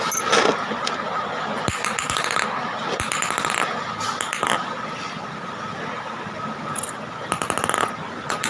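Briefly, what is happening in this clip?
A small plastic ball bouncing and clattering on a tiled floor: several bursts of rapid clicks, each a quick run of bounces.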